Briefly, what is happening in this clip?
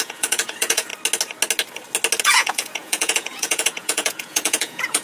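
Hammer striking a steel chisel into teak wood in rapid runs of sharp taps, as the carver chops out the carved border.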